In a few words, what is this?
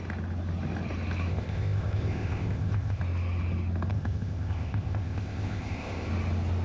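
engine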